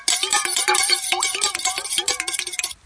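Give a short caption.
A fork beating raw egg in a stainless steel cup.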